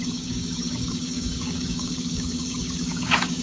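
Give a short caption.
Water trickling steadily into a small backyard pond, over a low steady hum.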